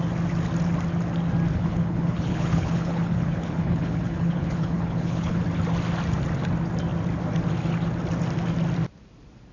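Small waves washing over a cobble beach, over a steady low engine drone. Both cut off abruptly about nine seconds in, leaving a faint hush.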